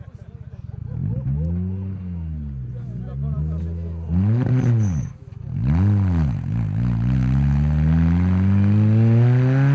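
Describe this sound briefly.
Ford Fiesta rally car's engine driven hard on a tarmac stage: the revs climb in long rising sweeps, drop suddenly at each gear change, and fall and rise again under braking into corners, with some tyre noise.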